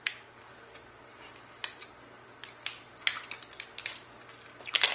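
Plastic snack-bar wrapper crinkling in the hands while a soft cereal bar is chewed: scattered small crackles and clicks, busiest near the end.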